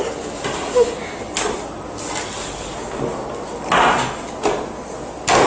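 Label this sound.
baby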